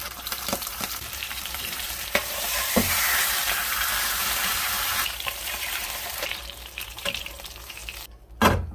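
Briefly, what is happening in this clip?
A knife saws through a crusty baguette in a quick run of crackling strokes.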